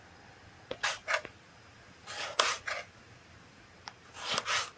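Kitchen knife slicing through a peeled bottle gourd onto a cutting board: three cuts, about a second and a half apart, each a quick rasping stroke or two.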